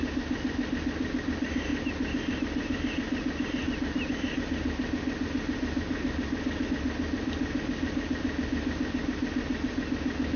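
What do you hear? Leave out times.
A sailing yacht's inboard marine diesel auxiliary engine is running at low revs with an even pulsing beat while in neutral.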